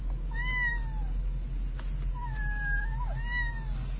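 Kittens meowing: three high, falling meows, the second and third close together, over a steady low hum. The sound cuts off suddenly near the end.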